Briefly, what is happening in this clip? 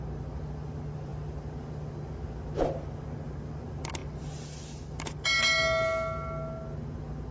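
Steady low hum of machinery throughout.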